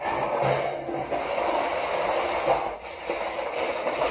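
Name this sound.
bubble wrap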